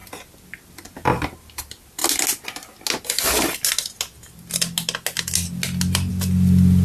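A sheet of origami paper being handled and folded: scattered crinkles and crisp creasing rustles. In the second half a low steady hum rises and becomes the loudest sound.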